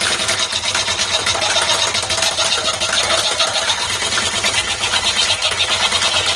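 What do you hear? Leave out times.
Fret saw running at speed, its blade going up and down in a rapid, steady chatter.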